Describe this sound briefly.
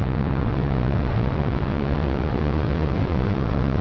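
Heavy wind rushing over the microphone of a camera on a Honda VTX V-twin cruiser riding at road speed, with the motorcycle's engine running underneath. The level stays steady throughout.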